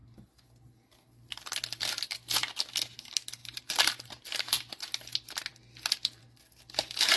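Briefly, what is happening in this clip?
Light scattered clicks and taps.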